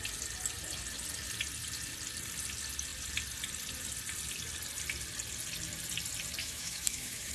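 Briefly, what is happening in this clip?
Steady hiss of running water, with a low hum underneath and scattered small ticks and drips.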